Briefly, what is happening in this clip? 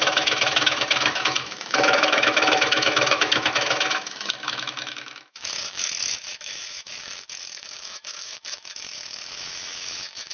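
Wood lathe spinning a wet green cherry bowl blank at about 620 RPM while a 5/8-inch bowl gouge roughs it out. The cutting noise comes and goes with each pass.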